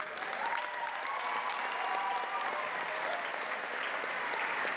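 Large audience clapping, dense and steady, with some cheering over the first few seconds.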